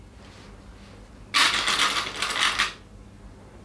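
Small plastic sewing clips rattling and clicking for about a second and a half in the middle, as they are handled and clipped onto the fabric.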